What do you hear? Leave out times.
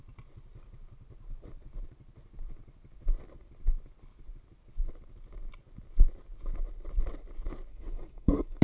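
Footsteps crunching through dry leaves and brush, with rubbing and knocks on a body-worn camera's microphone.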